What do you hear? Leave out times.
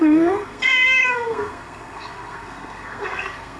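Domestic tabby-and-white cat meowing.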